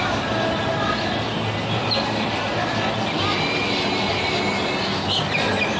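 Steady outdoor background noise with a few short bird chirps scattered through it, several coming close together near the end.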